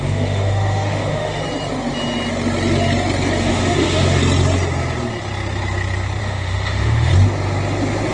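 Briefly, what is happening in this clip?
JCB backhoe loader's diesel engine working under load, its pitch and level rising and falling as the machine works.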